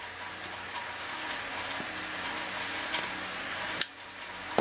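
Butane lighter hissing steadily as it is held to a briar pipe's bowl to relight it, cutting off with a sharp click about three and a half seconds in; a second click follows shortly after.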